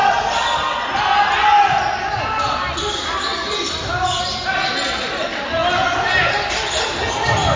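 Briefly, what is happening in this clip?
A basketball bouncing on a hardwood gym floor during a game, under the steady chatter of spectators' voices echoing in a large gymnasium.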